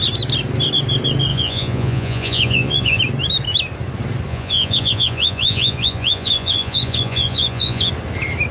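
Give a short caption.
Javan grey-throated white-eye (opior jawa) singing.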